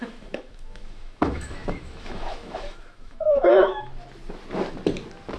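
Hushed room with scattered small knocks and rustles from people shifting about and handling the camera, with a thump about a second in; a voice says 'my god' in between.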